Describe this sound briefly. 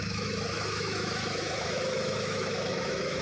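Farmtrac 45 tractor's diesel engine running steadily, driving a three-blade, double-wheel chaff cutter that blows chopped straw out, with a steady low hum under a dense hiss.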